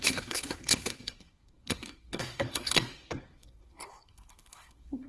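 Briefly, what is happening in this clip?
Rapid metallic clicking and clinking as a motorcycle shock absorber and its coil spring are worked in a spring compressor.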